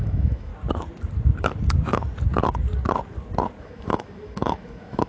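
Slate pencils being bitten and crunched between the teeth right at a clip-on microphone: a run of about nine sharp, crisp crunches, roughly two a second, starting about a second in.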